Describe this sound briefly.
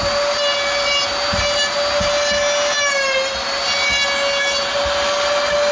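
Compact trim router running with a steady high whine as it cuts along the edges of guajará hardwood roof boards.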